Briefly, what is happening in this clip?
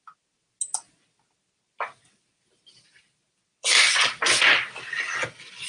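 Pages of a large hardcover picture book being turned and handled: a few faint clicks.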